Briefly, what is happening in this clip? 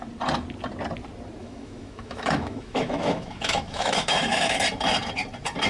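A screwdriver and pliers prying and bending the metal tabs of a rusty pressed-steel toy dump truck: metal scraping and rasping with sharp clicks and taps. The sound comes in spells.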